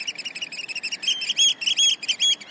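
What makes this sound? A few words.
bird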